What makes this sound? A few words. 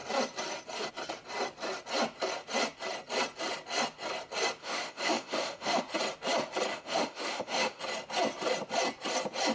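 hand saw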